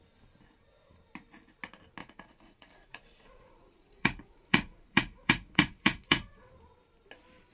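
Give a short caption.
Light clinks and scrapes of a metal ladle in a pot of cooking rice.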